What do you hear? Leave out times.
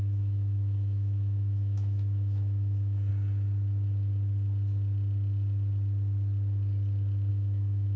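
Loud, steady low electrical hum: one deep tone with fainter higher overtones, unchanging throughout.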